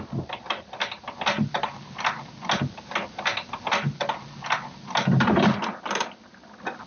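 HP Smart Tank 580/5100 inkjet printer's internal mechanism clicking and clunking irregularly, a few knocks a second over a low whir, with a louder burst of clatter near the end. This is the printhead carriage and service station working through a level 2 printhead cleaning.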